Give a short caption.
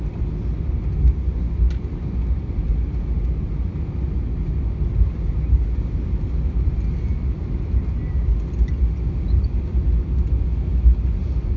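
Cabin noise inside an Airbus A320 taxiing on the ground: a steady low rumble from the idling engines and the rolling airframe.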